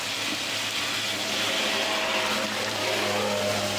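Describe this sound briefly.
Chicken masala sizzling in a large iron kadai as a metal ladle stirs and scrapes through it, over a steady low hum.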